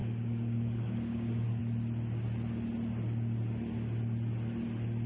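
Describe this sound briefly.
Boat engine running steadily, with a constant rush of wind and water over it.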